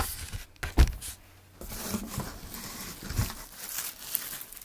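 Plastic wrapping on bolts of fabric crinkling and rustling as they are picked up and handled, with a sharp knock about a second in from the camera or bolts being bumped.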